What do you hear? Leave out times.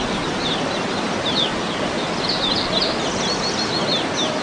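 Waterfall splashing in a steady rush of water.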